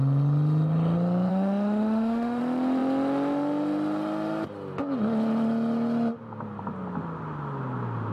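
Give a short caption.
Tuned BMW E92 335i's N55 turbocharged straight-six with quad exhaust and downpipe accelerating at full throttle.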